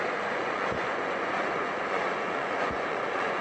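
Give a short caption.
Kovea Booster+1 dual-fuel stove burning pressurised liquid fuel (white gas), its preheated burner giving a loud, steady rushing sound.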